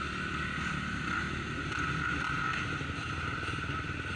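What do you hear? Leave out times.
Motocross dirt bike engines running at low revs, a steady drone with a few brief clicks.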